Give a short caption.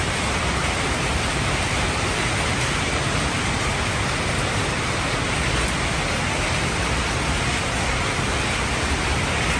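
Fabric foil printing machine running steadily, its rollers, motors and film web giving an even rushing noise with no rhythm or knocks.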